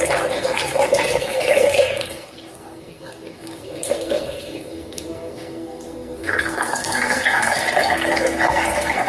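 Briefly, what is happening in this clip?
Coffee poured in a thin stream from a clay jebena into small cups: two long pours.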